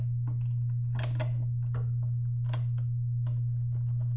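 Irregular small metallic clicks and taps from a bolt and washer being fitted by hand into a steel pannier bracket, over a steady low hum.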